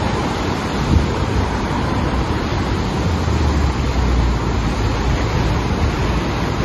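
Heavy ocean surf breaking and washing over a rocky shore: a continuous rush of foaming whitewater. Wind buffets the microphone with a low rumble, including a short thump about a second in.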